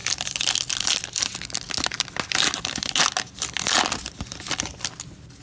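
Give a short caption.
Foil wrapper of a football trading-card pack being torn open and crumpled by hand.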